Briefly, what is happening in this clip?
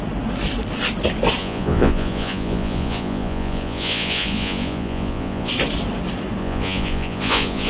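Items being packed into a cardboard box: rustling swishes of plastic bags and clothing, with scattered light knocks and taps against the box.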